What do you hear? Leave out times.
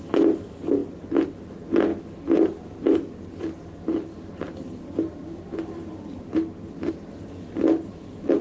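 Close-miked chewing of wet broken black slate.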